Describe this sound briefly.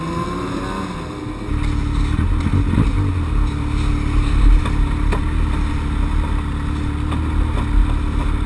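Snowmobile engines.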